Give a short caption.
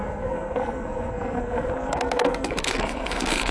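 Mountain bike riding over a gravel trail: tyres crunching on loose stones, with many quick rattles and knocks from the bike over the bumps.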